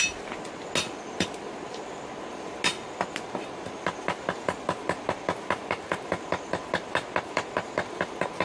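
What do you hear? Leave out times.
Cleaver chopping on a round wooden chopping block.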